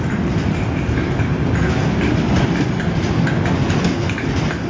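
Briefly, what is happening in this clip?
Network Rail test train rolling into a station: coaches pass with their wheels clicking over rail joints.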